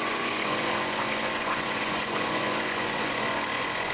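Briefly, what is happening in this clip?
A 1997 Evinrude 2 HP single-cylinder two-stroke outboard running in a test bin of water, its engine speed rising and falling as the throttle is worked.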